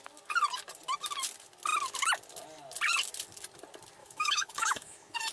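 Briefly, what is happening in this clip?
Foil blind-bag packet crinkling and tearing as it is opened by hand, in several short crackly bursts with small squeaky bits.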